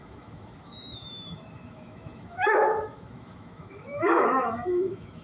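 A dog barking twice: one short, sharp bark about two and a half seconds in, then a longer bark about a second and a half later.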